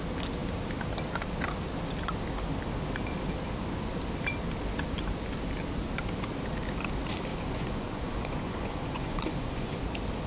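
Fox eating from a dish: faint, irregular clicks and crunches of chewing over a steady hiss.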